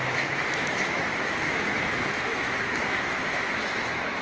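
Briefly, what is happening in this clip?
Heavy rain falling steadily onto a flooded street and puddles: an even hiss with scattered small ticks of drops.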